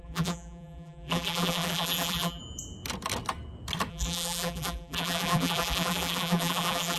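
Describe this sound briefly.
1949 Adler Favorit 2 thrust-action portable typewriter being typed on.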